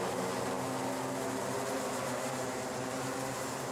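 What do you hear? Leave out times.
A pack of Rotax Micro Max cadet karts with 125cc two-stroke engines racing by, many engine notes overlapping and wavering as the drivers work the throttle.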